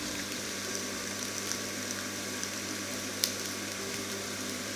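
Two steaks sizzling in a hot cast-iron grill pan: a steady frying hiss with small crackles and one sharper pop about three and a half seconds in, over a steady low hum.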